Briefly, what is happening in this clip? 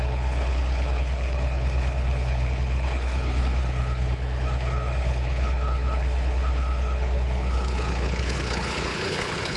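Ride-on double-drum asphalt roller running with a steady, deep drone while it compacts a fresh asphalt patch.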